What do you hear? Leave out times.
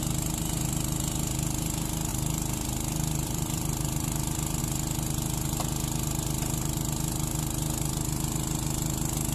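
Well-drilling rig machinery running steadily with a rhythmic mechanical beat.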